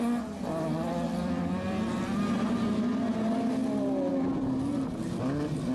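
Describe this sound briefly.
Several autocross saloon-car engines racing at once on a dirt track. They rev hard, their pitch climbing and dropping again and again as the cars accelerate out of the corners and lift for the next ones.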